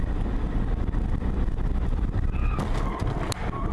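A car's dashcam recording while driving: a loud, steady rumble of engine and road. About two-thirds of the way in come a series of sharp knocks and bangs as the car's path goes astray.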